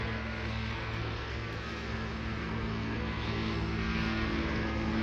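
Propeller engine of a floatplane running steadily, getting louder near the end.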